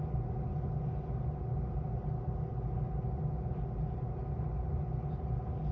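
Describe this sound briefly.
Steady low hum and rumble of a stopped electric train, heard inside the carriage, with a couple of faint steady tones over it.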